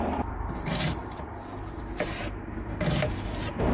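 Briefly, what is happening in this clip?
Kitchen knife cutting chestnut mushrooms and a red onion on a chopping board: soft slicing and scraping.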